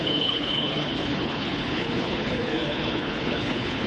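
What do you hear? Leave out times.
Steady, loud rushing background noise in a gym room, even throughout with no rhythm or distinct events.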